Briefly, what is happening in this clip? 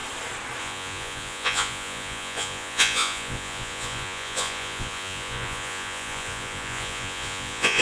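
Water spinach stir-frying in a pan with a steady sizzle, a utensil clicking and scraping against the pan several times as it is stirred.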